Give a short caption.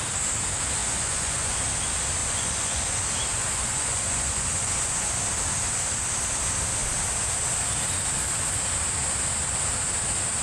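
Summer woodland ambience: a steady, high-pitched drone of insects singing, shifting a little in pitch and level a couple of times, over a low outdoor rumble.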